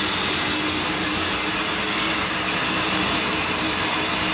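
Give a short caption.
Steady hiss and rumble of Western Maryland steam locomotive 734 and its train, an even noise with no clear beat.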